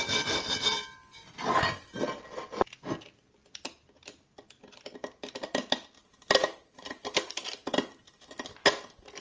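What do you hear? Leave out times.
Rust being scrubbed and scraped off a cast iron pan by hand.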